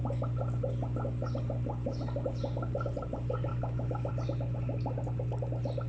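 Aquarium air pump humming steadily while air bubbles from the air stone through the tank water in a rapid, continuous run of small gurgling pops.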